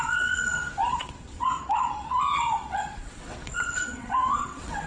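Small puppy yipping: a string of short, high-pitched barks, some coming in quick runs.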